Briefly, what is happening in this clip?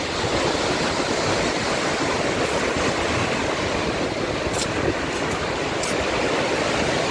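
Steady, loud rushing roar of Niagara Falls, a huge volume of water plunging over the brink into the gorge, continuous and unbroken.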